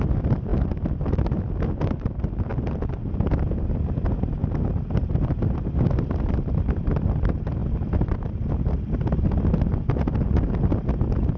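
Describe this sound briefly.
Wind buffeting the microphone over the 2009 Harley-Davidson Sportster Custom's V-twin engine running while riding.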